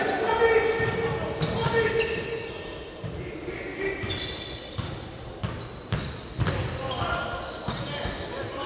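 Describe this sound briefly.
A basketball being dribbled and bouncing on a hardwood gym floor during live play, a series of irregular thuds.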